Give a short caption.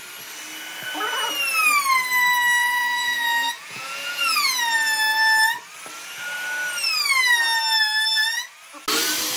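Electric trim router with a profile bit cutting a moulded edge along pine boards.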